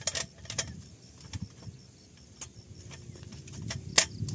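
A scattered series of light, sharp clicks and clinks at irregular intervals, the loudest about four seconds in, over a faint low rumble.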